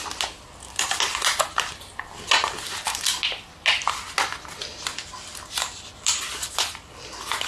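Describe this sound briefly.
Protective paper sheet being peeled up from the adhesive surface of a diamond painting canvas, giving irregular crackles and rustles; the sheet tears as it comes away.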